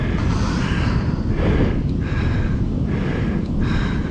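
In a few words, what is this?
breathing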